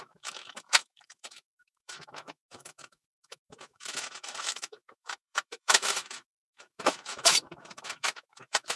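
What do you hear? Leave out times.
Plastic and bubble-wrap packaging crinkling and rustling, with small clicks and knocks of parts being set down, as a milling-machine power feed is unpacked.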